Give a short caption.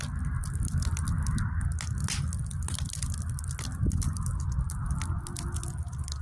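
Burning firewood crackling, with frequent sharp, irregular pops and snaps over a steady low rumble.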